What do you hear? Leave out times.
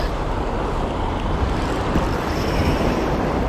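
Wind buffeting the microphone with a steady low rumble, over the wash of sea water against the shoreline rocks.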